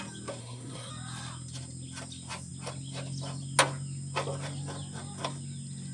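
Fuel sediment bowl of a Kubota ER65 diesel engine being twisted loose by hand: a run of light clicks and scrapes, about three to four a second, in the middle, and a sharper knock about three and a half seconds in. Birds chirp faintly over a steady low hum.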